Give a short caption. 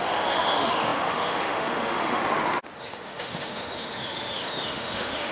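TTC T-1 subway train running on outdoor track, a steady rumbling hiss.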